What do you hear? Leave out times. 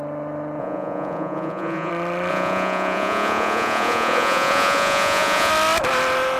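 Ferrari F12 Berlinetta's naturally aspirated V12 heard at the exhaust tips with its exhaust valves held open, accelerating hard.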